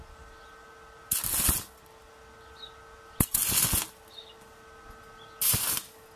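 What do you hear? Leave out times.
Stick (MMA) welding with a thin 1.6 mm electrode at low current on 0.7 mm galvanized steel sheet.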